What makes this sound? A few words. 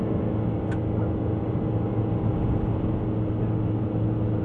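car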